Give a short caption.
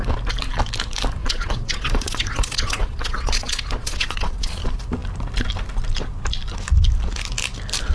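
Snake fruit (salak) peeled by hand: its thin, scaly skin cracking and crackling in many small, sharp snaps close to the microphone, with a few dull thumps of handling.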